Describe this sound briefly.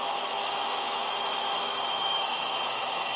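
Router motor running at full speed with a steady high whine, its bit cutting a radius profile into a wooden sanding drum.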